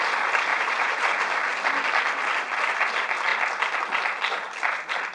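Audience applauding: many people clapping, thinning out and fading away in the last second or so.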